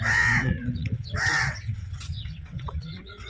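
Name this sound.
bird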